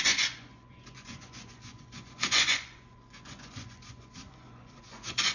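Serrated kitchen knife slicing through a whole peeled onion held in the hand: three cuts, about two and a half seconds apart.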